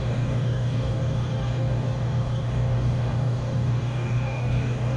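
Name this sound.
truck engine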